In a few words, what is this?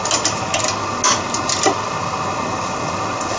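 knitting machine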